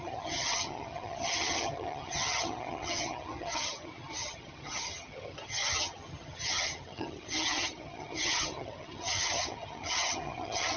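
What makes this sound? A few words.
broom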